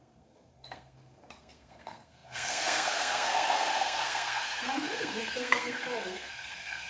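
Hot oil sizzling as pastéis deep-fry in a saucepan, starting suddenly and loudly about two and a half seconds in and carrying on steadily. Before it come a few light clicks of a metal skimmer against the pan and plate.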